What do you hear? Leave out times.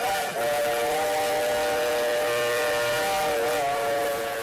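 Steam locomotive chime whistle blowing long, several steady notes sounding together over a hiss.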